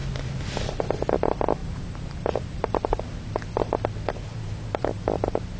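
A cat licking her fur while grooming herself: several runs of quick, wet licking clicks, each run lasting under a second.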